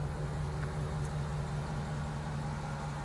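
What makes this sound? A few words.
truck engine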